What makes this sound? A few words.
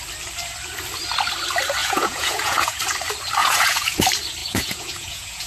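water splashing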